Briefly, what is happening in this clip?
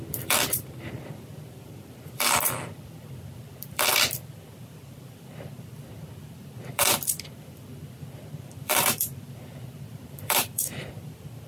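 Australian $1 coins clinking as they are set down one at a time while being checked.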